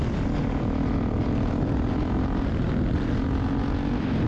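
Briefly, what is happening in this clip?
Honda XR250 Tornado motorcycle's single-cylinder four-stroke engine running steadily while riding, its note wavering slightly up and down.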